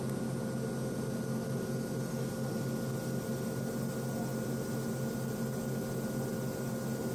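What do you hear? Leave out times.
Steady electric hum of a standing EF63 electric locomotive's on-board machinery, a low multi-toned drone with a fainter high whine in it.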